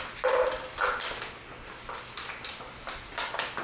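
Pocket bully puppies playing rough: a short yip about half a second in, then scattered light clicks and rattles as they tug and chew a plastic bottle and a rope leash.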